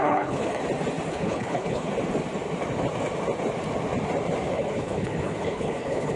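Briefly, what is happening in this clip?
An express passenger train passing through a station at speed without stopping.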